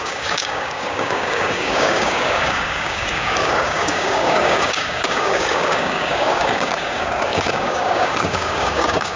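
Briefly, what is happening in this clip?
Skateboard wheels rolling over concrete, with sharp clacks of the tail popping and the board landing again and again as the skater ollies in a row.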